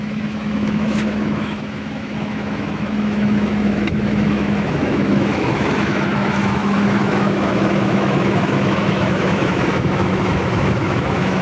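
Nissan Patrol engine idling steadily, heard from under the open hood, growing louder about two and a half seconds in.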